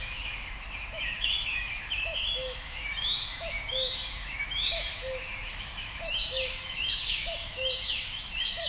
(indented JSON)
{
  "date": "2021-06-14 03:45:00",
  "description": "03:45 Berlin, Wuhletal - wetland / forest ambience",
  "latitude": "52.52",
  "longitude": "13.58",
  "altitude": "43",
  "timezone": "Europe/Berlin"
}